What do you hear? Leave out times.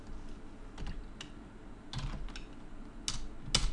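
Computer keyboard typing: quick, irregular runs of keystrokes with short pauses between them, over a faint low steady hum.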